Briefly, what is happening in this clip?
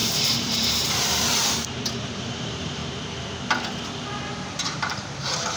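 Gas welding torch flame burning with a steady hissing rush.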